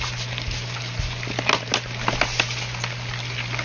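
Plastic packet of powdered food crinkling as it is tipped and shaken out over a food dish, with a few sharp crackles about two seconds in, over a faint steady low hum.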